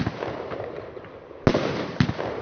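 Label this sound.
fireworks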